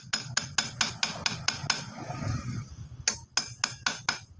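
Rapid light metal-on-metal tapping, about six taps a second for a couple of seconds, a pause of about a second, then a few more: a punch tool being tapped against the lock washer on a Yamaha Sniper 150's clutch hub nut to bend its tab over and lock the nut.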